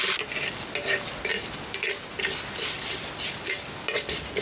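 Wooden spatula stirring and scraping rice, dried red chillies and curry leaves frying in coconut oil in a wide aluminium pan. A loud sizzle stops about half a second in, leaving short, irregular scrapes of the spatula against the metal.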